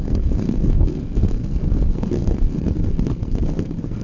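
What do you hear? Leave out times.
Wind buffeting the microphone of a camera mounted on a moving bicycle, a loud, continuous low rumble that rises and falls with the airflow.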